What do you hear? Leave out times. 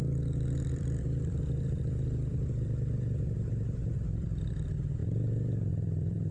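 Yamaha MT-07's 689 cc parallel-twin engine running as the bike is ridden in traffic, its pitch rising and falling as the throttle is opened and closed.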